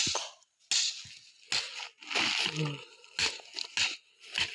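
Crinkling and rustling of plastic mulch film being handled and pressed, in about six short, sharp bursts.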